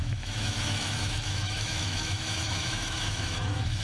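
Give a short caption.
Demolition derby car's engine running hard, its pitch rising and falling as it revs up and down, heard from inside the stripped cab.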